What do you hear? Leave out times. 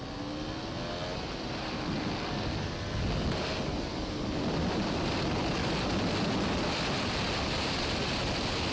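KTM Duke 200's single-cylinder engine at full throttle, revving up through the gears from a standing start.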